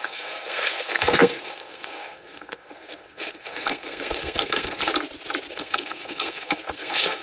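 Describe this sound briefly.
Rustling and small irregular clicks of gloved hands and a jacket brushing close to the microphone while working on a small engine's carburettor.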